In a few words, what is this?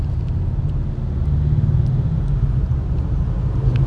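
background rumble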